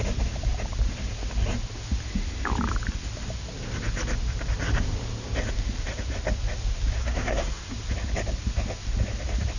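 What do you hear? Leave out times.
Leonardo Furore fountain pen's 1.1 mm Jowo stub nib writing a sentence on paper.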